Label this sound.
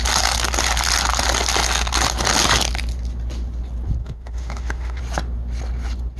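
card pack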